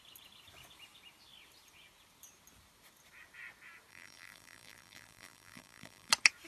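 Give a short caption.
A bird calling faintly in the background in rapid runs of short, evenly repeated notes, starting and stopping several times. A few sharp knocks stand out.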